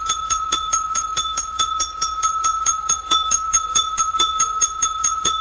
Soundscapes > Urban
Campana camion de basura - El Salvador
Percussive sound. Garbage truck bell in Sonsante, San Salvador. November 2024.
america, bell, central, el, field, garbage, recording, salvador, truck